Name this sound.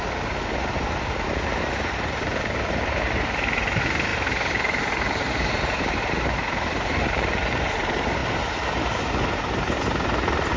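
turboprop aircraft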